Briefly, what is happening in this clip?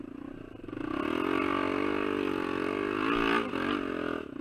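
Honda XR250R dirt bike's single-cylinder four-stroke engine revving up and down in repeated throttle bursts while riding off-road.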